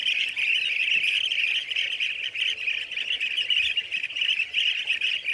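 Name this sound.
birds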